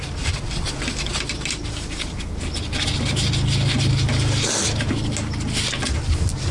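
Metal clicks and scrapes of a Honda Prelude manual transmission's gear stack and case being handled during teardown, over a steady low hum, with a louder scrape about four and a half seconds in.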